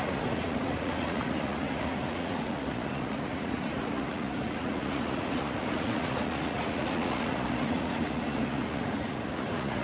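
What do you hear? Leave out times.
Double-stack intermodal container train rolling past: a steady rumble and clatter of steel wheels on rail, with occasional clicks as the wheels cross rail joints.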